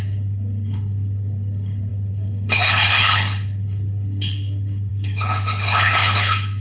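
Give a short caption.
A spoon scraping thick white sauce out of a small stainless-steel saucepan: a couple of light clinks.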